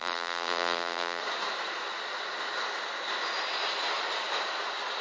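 Steady mechanical din in the cab of a Scania R500 truck as it drives slowly across a ferry's steel vehicle deck: engine, tyres and the echoing noise of the enclosed deck, with a steady high whine and a scatter of faint clicks.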